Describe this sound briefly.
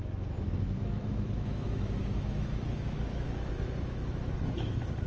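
Steady low engine and road noise from a motorcycle riding slowly in city traffic, with cars close alongside and ahead.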